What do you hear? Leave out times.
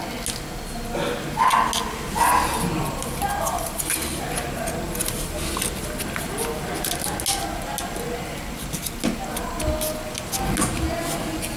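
Small parts of an opened smartphone being handled during disassembly: irregular sharp clicks and taps of plastic and metal pieces.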